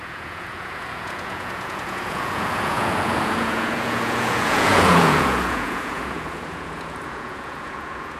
passing cars
cars passing by from both left & right
recorded on Tascam DR-40x
car, engine